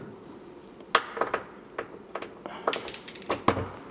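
Scattered light clicks and knocks of screws and hardware being handled against a wooden kitchen sink cabinet, starting about a second in, with no power tool running.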